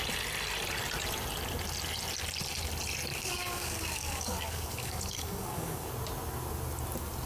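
Water being poured into a cooking pot over browned pork. The pouring dies down about five seconds in.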